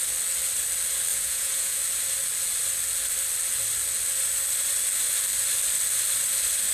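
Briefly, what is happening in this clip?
Homemade RC model helicopter running on the ground with its rotors spinning.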